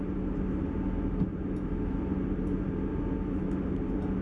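Inside the carriage of a Class 158 diesel multiple unit under way: a steady low drone of engine and running gear with a constant hum. There is one light knock about a second in.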